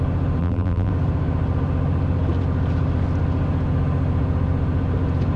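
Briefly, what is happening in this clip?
Fishing boat's engine running steadily: a constant low hum with a few held low tones.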